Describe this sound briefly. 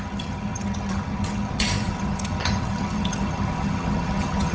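Spoons scraping and tapping against plates of rice, a few short scrapes and small ticks, over a steady low hum.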